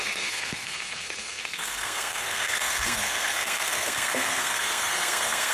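Chicken wings frying in hot lard in a wide steel disc pan, sizzling steadily. About one and a half to two and a half seconds in, diced potatoes are tipped in from a metal bowl and the sizzle grows louder.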